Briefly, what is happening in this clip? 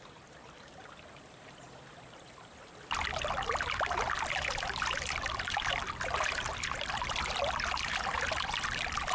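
Small creek trickling and babbling steadily.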